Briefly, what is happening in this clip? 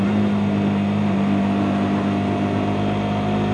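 Suzuki GSX-S150's single-cylinder engine running steadily at road speed under the rider.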